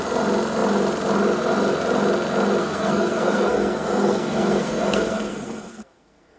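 Surface grinder spindle running, belt-driven by a servo motor, a steady hum with a regular pulsing beat and a faint high whine; the vibration is reduced by a tighter belt but still there. The sound cuts off abruptly near the end.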